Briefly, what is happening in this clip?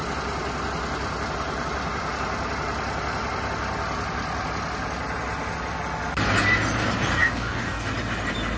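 Heavy diesel earthmoving machinery working: a steady low engine drone with a few sharp knocks and clanks.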